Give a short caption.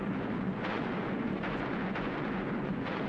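Battle soundtrack of explosions and artillery fire over a continuous din.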